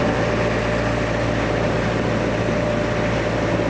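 A river tour boat's engine running at a steady drone, a constant low hum with a held tone above it.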